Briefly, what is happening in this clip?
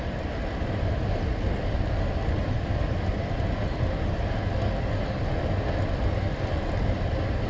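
Gravel bike rolling along a gravel road: a steady rush of tyres on gravel under a low rumble.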